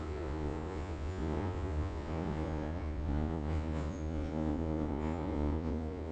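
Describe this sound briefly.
Metro train running, heard from inside the car: a steady loud rumble of wheels and running gear with a faint whine through it.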